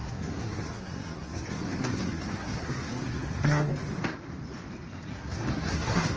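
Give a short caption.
Earthquake rumble: a deep, train-like roar that builds steadily in loudness.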